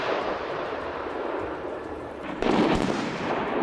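Aerial bomb explosions on a ground target: the rumble of one blast dying away, then a second sudden, loud explosion about two and a half seconds in, followed by its own rumble.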